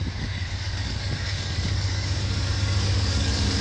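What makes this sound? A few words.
passenger train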